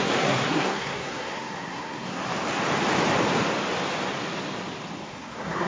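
A rushing noise like surf, swelling twice and easing off again.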